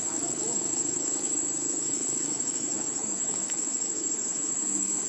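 Steady, high-pitched drone of insects in the undergrowth, unbroken throughout, with one brief sharp sound near the end.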